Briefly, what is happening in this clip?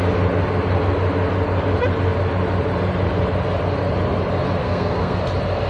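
Chemical tanker's engine and propeller giving a deep, steady, rhythmically throbbing rumble as the ship passes close by entering harbour.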